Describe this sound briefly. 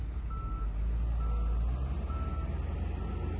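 Heavy earthmoving machine's diesel engine running, with a reversing alarm beeping at a steady, even pace.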